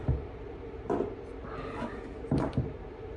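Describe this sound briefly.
A handful of light separate clicks and knocks as cylindrical 18650 lithium-ion cells and their plastic cell holder are handled and set against a wooden bench, over a faint steady hum.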